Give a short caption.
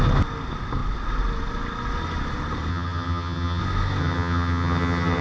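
Motorcycle engine running under way in traffic, with the rush of riding, its pitch wavering as the revs change.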